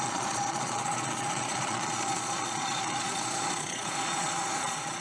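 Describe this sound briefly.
Vertical milling machine running.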